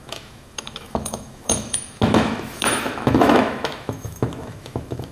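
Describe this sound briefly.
Steel gears, washers and a shaft from a 4-speed Harley-Davidson Sportster transmission being picked up and set down on a workbench.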